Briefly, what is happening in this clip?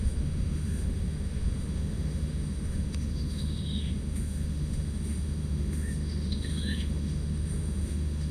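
A steady low mechanical hum with a constant pitch, like a motor running at a distance.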